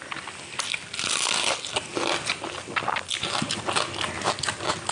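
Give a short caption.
Close-up eating sounds: a person biting and chewing crunchy food.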